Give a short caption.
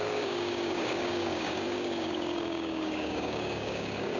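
Moto Morini 350 V-twin racing motorcycle engine running hard under load. Its pitch climbs in steps, with short dips at gear changes.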